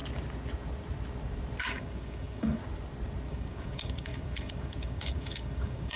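Small plastic clicks and scrapes as a thin screwdriver pries and pushes at a Holy Stone HS170 drone's plastic motor housing to get the motor out, with a longer, louder scraping patch near the end.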